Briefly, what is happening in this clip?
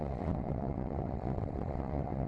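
Steady, heavy wind noise buffeting the built-in microphone of a cheap helmet-mounted action camera on a 2012 KTM 990 SMT motorcycle at road speed, with the bike running underneath it.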